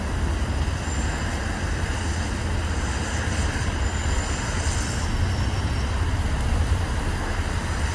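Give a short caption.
A passenger tour boat's engine running with a low, steady rumble as the boat comes in slowly to the quay.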